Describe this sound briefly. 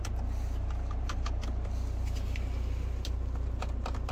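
Engine idling inside the cabin of a 2013 Hyundai Santa Fe, a steady low hum.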